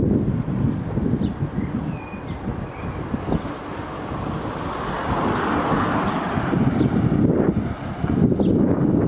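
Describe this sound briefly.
Wind buffeting the microphone of a camera riding along on a moving bicycle, a low uneven rumble that swells and dips. Short high chirps come and go faintly above it.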